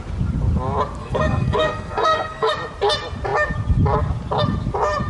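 Canada geese honking repeatedly, short calls at about two a second, starting about half a second in.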